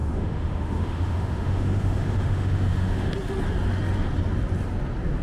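City street traffic: a motor vehicle's engine running close by with a steady low hum, strongest midway, over the general road noise.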